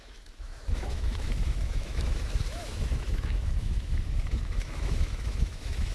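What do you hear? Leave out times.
Wind rumbling on the camera's microphone over the rolling noise of mountain bike tyres on a dirt and leaf-covered singletrack during a fast descent.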